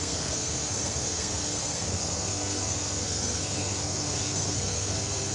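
Automatic spray-painting machine and its booth running: a steady, loud hiss with a low hum beneath.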